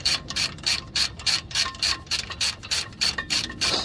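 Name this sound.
ratchet wrench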